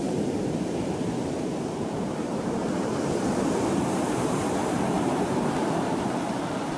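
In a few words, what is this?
ocean surf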